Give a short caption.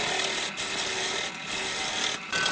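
A turning tool cutting a spinning wooden blank on a lathe: a continuous rough scraping and shaving noise broken by frequent small ticks.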